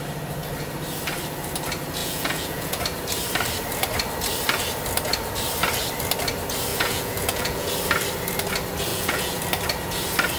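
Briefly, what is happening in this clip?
NF-80 plastic tube filling and sealing machine running.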